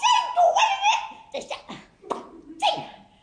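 A woman's high voice making a run of short, wordless cries that each fall in pitch, several a second at first, then sparser and tailing off near the end.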